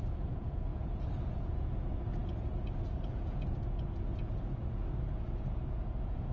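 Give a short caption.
Car driving at highway speed: a steady low rumble of tyres and engine.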